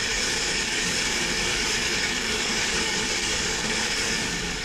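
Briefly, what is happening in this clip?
Sodi racing kart's engine running hard at racing speed, heard from an onboard camera as a steady, dense mechanical buzz. The tone shifts a couple of times as the kart goes through the corners.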